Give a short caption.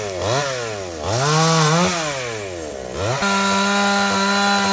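Stihl two-stroke chainsaw cutting through dead jackfruit branches.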